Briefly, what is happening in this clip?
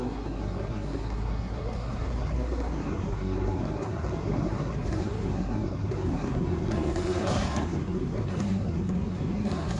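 Optare Solo SR bus heard from inside the cabin while driving: the engine and drivetrain drone under load, their note sagging and climbing as the bus changes speed, over steady road noise.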